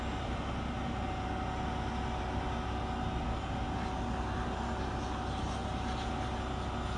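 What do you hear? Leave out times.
Fire engine's motor and pump running at a steady pitch to feed the hose lines, with a constant hum over the hiss of water spraying onto the burning pickup.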